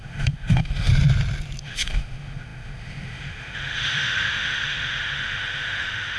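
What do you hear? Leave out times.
Wind rushing over a helmet-camera microphone during a bridge BASE jump.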